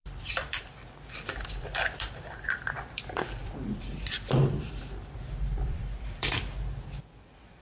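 Small plastic gel pot and its lid being handled and opened: a run of clicks, knocks and scrapes, with the loudest knock a little past halfway and another sharp click near the end.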